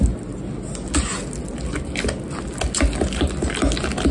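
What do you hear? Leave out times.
Metal spoon stirring thick mashed potatoes in a stainless steel pot.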